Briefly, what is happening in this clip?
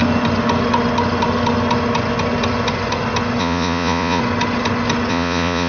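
Milling machine running with its face mill at 250 RPM on a facing pass across an aluminium water pump housing.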